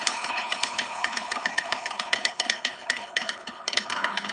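A metal spoon clinking rapidly against the inside of a ceramic coffee mug as it is stirred, several strikes a second, over a steady hum.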